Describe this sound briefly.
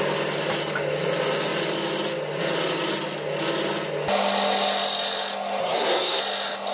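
JET JWL-1443 wood lathe running, its motor a steady hum under the scraping and hissing of a gouge cutting a spinning silverberry blank.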